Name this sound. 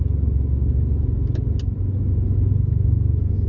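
car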